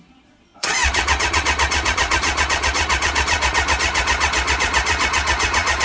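Kawasaki ZX-9R inline-four turning over on its electric starter without firing: a fast, even beat of about nine pulses a second that starts suddenly about a second in and cuts off after some six seconds. It cranks easily but won't catch, with fuel reaching the exhaust, which the owner takes to point at the spark plugs first.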